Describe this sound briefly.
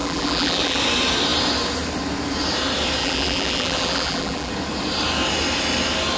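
BrushPro counter-rotating brush (CRB) carpet machine running, its motor and brushes working the pile of dry low-pile carpet.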